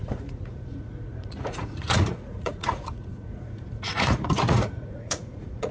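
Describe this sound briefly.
Keurig single-cup coffee brewer being handled.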